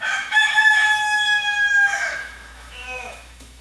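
A rooster crowing: one long held call, followed by a shorter, fainter falling call about three seconds in.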